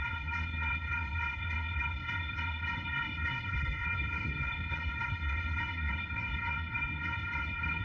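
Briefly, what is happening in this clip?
Level crossing bells ringing rapidly and steadily as the crossing lights flash, over a low rumble.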